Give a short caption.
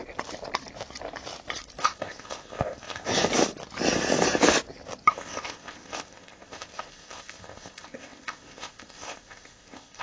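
Close-miked eating of tomato spaghetti.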